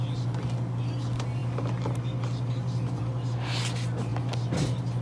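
Steady low hum, with a coloring book's paper page being turned, a brief rustle about four seconds in, and a few small handling clicks.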